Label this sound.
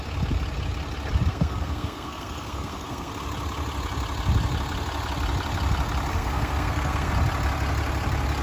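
engine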